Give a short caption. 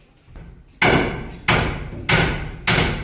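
Hand hammer striking overhead on timber ceiling brandering battens, nailing them up.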